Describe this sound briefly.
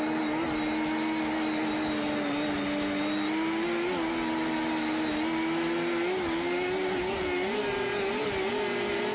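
A 1979 Scorpion Whip TKX snowmobile's two-stroke engine running under way on the trail, its pitch mostly steady with several brief rises as the throttle is opened, heard from the rider's seat and sped up to double playback speed.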